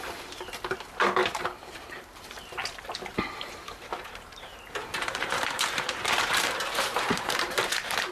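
Plastic zip-top bag rustling and crinkling as a raw chicken is pushed into it, with a brief louder sound about a second in and denser crackling in the second half.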